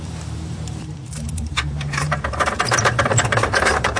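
Hand ratchet wrench clicking in quick runs as bolts are turned and snugged up, starting about a second in.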